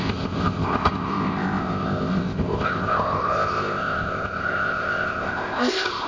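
Yamaha XJ6 motorcycle's inline-four engine running under way, with wind rushing past. The engine note changes about halfway through, then the revs rise and fall quickly near the end.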